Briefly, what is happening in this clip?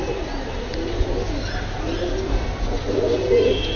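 Domestic pigeons cooing, a string of low warbling coos overlapping one another over a steady low hum.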